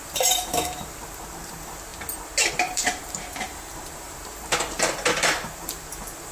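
Stainless-steel kitchen vessels and a spoon clinking and clattering against one another in three short bursts, the last the loudest, some strikes leaving a brief metallic ring.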